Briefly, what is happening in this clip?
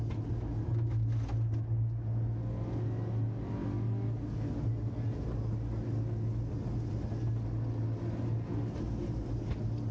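Rally car's engine heard from inside the cabin at stage pace, loud and continuous.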